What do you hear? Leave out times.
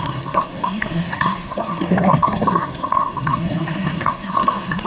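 Electric drip coffee maker brewing: hot water gurgling and sputtering in irregular pops as it is pushed through the machine and drips into the glass carafe.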